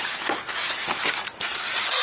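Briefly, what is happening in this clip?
Paper and packing being handled: a folded paper leaflet rustling and crinkling, with objects rubbing and knocking in a styrofoam packing tray. It comes in several bursts.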